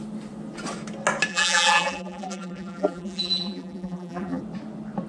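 A plastic serving spoon clicking and scraping against a ceramic plate as it lifts and turns pieces of stir-fried pork liver, loudest in a short run about one and a half seconds in, with a few lighter taps after. A faint steady low hum runs underneath.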